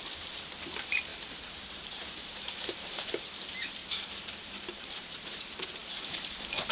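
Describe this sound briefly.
Pet fancy rats feeding from a food bowl and moving about in wood-shaving bedding: a run of small clicks, taps and rustles.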